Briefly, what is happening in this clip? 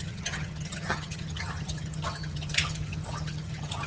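Rain dripping: irregular drops ticking and pattering over a faint hiss, with a steady low hum underneath.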